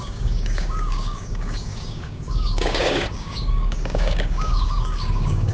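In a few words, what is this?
bird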